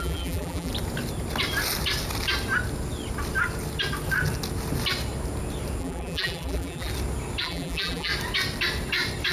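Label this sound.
chicken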